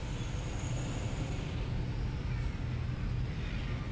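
Steady low rumble of queued trucks and cars with engines running.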